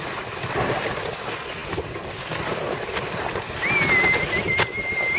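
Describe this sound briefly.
Dog sled gliding over hard, wind-packed snow: a steady rushing scrape of the runners, with wind on the microphone and the odd knock.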